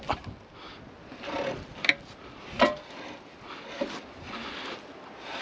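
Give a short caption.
Scraping and several sharp metal knocks as the heavy cast-iron front end of a Fordson Super Major is shifted against its steel frame rails.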